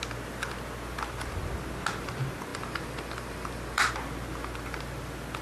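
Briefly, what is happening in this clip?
Light plastic clicks and taps from handling a DJI Mini 2 drone's body and folding arms.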